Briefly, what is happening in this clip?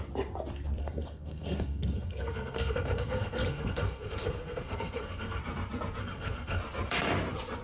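Rottweiler puppy panting.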